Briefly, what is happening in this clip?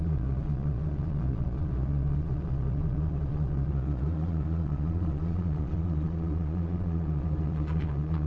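Ram 2500 Cummins diesel pickup idling with a steady low rumble.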